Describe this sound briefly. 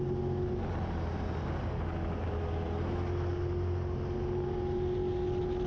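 Jetsprint boat engine running hard at speed, its note holding steady with short dips.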